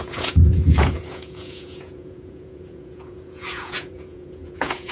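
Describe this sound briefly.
Paper cards being handled and slid against each other, rustling in short bursts.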